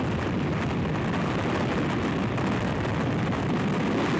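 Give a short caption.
Freefall wind: air rushing hard over the camera's microphone as it falls alongside a tandem skydiving pair under their drogue, a loud, steady rush of noise.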